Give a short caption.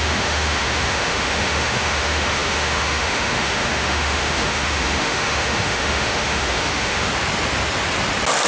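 Rain falling on the fabric of a Cravo retractable greenhouse roof, a steady hiss heard from underneath.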